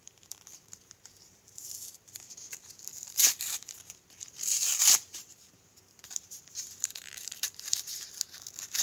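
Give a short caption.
Cardboard-and-plastic blister packaging being torn open by hand, with crinkling throughout.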